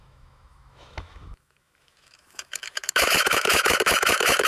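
Airsoft rifle firing a full-auto burst: a rapid, even rattle of about ten shots a second, lasting about two seconds. A single thump comes about a second before the sound drops out briefly ahead of the burst.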